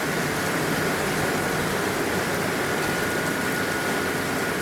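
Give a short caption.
Heavy rain falling steadily, with a faint steady whine from the standing ET 423 electric multiple unit.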